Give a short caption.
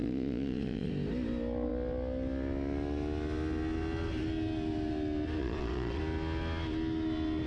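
A 2020 Kawasaki Ninja 400's 399 cc parallel-twin engine under way.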